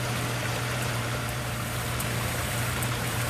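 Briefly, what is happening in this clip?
Water spilling over the rocks of a small garden-pond waterfall, a steady rushing trickle, with a steady low hum underneath.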